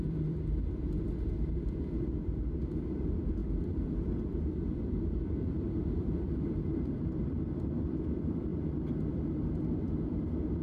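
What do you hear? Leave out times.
Steady engine and rolling rumble inside the cabin of a Boeing 737-800 taxiing on its CFM56-7B engines.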